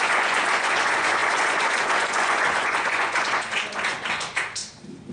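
Audience applauding in a hall, dense clapping that thins out and stops with a few last claps about four and a half seconds in.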